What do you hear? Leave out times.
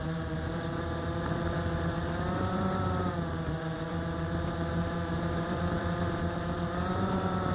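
Blade 350 QX quadcopter's brushless motors and propellers whining, heard from a camera mounted on the airframe. The pitch rises and falls with throttle corrections.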